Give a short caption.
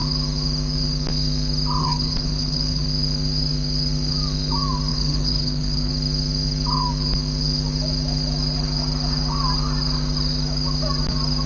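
Night insect chorus: a steady high cricket trill.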